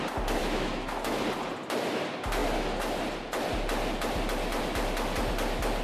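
Rapid gunfire at a shooting range: a long string of shots, several a second, each with an echoing tail.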